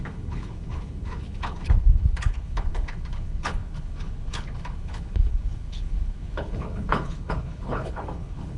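Scattered clicks and light metallic knocks of bolts, washers and an LED light bar bracket being handled and fitted by hand against the car's thin sheet-metal front support, over a steady low rumble.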